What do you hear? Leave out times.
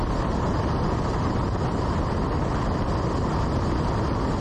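A light propeller aircraft's engine drones steadily with air rushing past on final approach to a steep grass airstrip.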